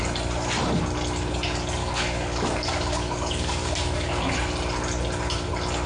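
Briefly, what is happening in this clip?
Water running and trickling as freshly harvested baby brine shrimp (Artemia) are rinsed in a fine-mesh fry net, with scattered drips and small knocks. A steady low hum runs underneath.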